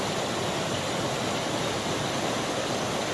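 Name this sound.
waterfall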